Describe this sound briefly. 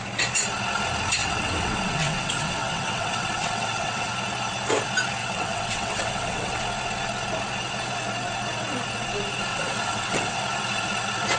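Metal lathe running with a boring bar cutting inside the bore of a cast idler wheel, re-boring its bearing seat: a steady motor and gear hum with a few clicks.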